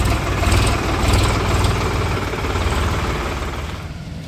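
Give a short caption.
Diesel engine idling with a steady low rumble.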